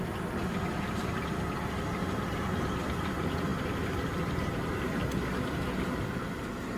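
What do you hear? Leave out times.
Besan-battered potato vadas deep-frying in a kadhai of hot oil: a steady sizzle and bubbling over a low, even rumble.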